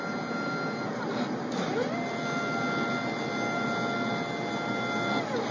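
Stepper motors of a mUVe 1 resin 3D printer whining as its axes move during a print. The pitch rises as a move speeds up, holds steady, then falls as it slows, and this happens a couple of times.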